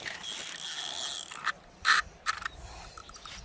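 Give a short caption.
Spinning fishing reel working under the pull of a hooked carp: a steady mechanical whir.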